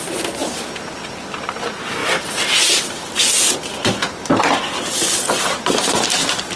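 Plastic protective sleeve rustling and a cardboard LP jacket and paper inner sleeve sliding as a vinyl album is handled and unsleeved, in short scattered rustles, with a couple of light knocks near the middle, the second the loudest.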